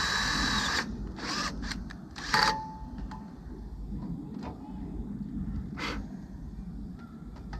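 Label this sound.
drill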